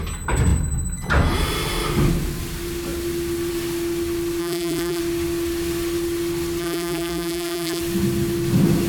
Franclens, France - Cheese making
In the "fromagerie Gojon", people are making traditional cheese called Comté Pyrimont. It's a 45 kg cheese, which needs 18 to 24 months refinement. This cheese is excellent and has a very stong odour. Here, a machine is turning each cheese, brush it with water and salt, and replace it back to the good place.
Challonges, France